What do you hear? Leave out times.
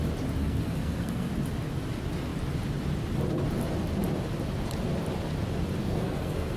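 Heavy rain pouring onto wet pavement, a steady hiss, with thunder rumbling low beneath it in swells.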